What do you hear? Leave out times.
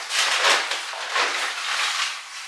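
Irregular scraping, rustling and knocking of a scoop and hands against plastic buckets and a paper sack as plasterboard joint compound is scooped out and mixed.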